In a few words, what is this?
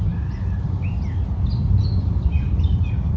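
birds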